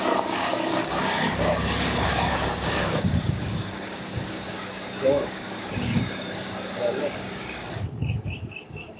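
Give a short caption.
Sewing machine running fast while stitching machine embroidery, a rapid needle clatter over a steady hum.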